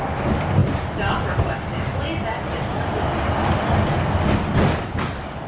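Passenger-cabin noise of a moving city bus: a steady, deep engine and road rumble.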